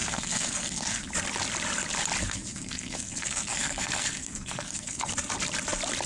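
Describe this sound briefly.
A water-soaked sand-cement ball being squeezed and crumbled by hand, with gritty crackling and grit and wet chunks splashing and trickling into water in a plastic tub.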